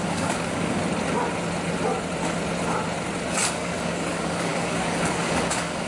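Steady roadside vehicle noise: an engine idling with a constant low hum, faint voices in the background, and one short click about three seconds in.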